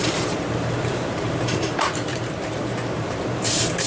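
Small fan parts and tools being handled on a workbench, with a faint steady hum underneath. A single sharp click comes about halfway through as something is set down, and a short, two-part hiss follows near the end.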